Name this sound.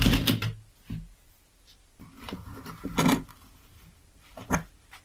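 desk calendar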